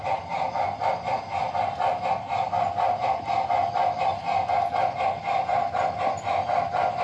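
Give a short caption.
O scale model geared steam locomotive's sound system chuffing in a fast, steady rhythm as the train runs.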